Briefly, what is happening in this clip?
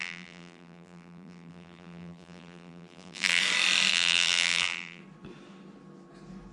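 Electric dog-grooming clipper running steadily as it shaves matted fur off a cocker spaniel's leg.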